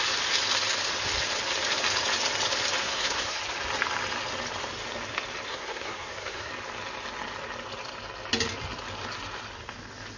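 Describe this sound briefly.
Rice and chopped onions in oil and water bubbling and sizzling in a hot frying pan.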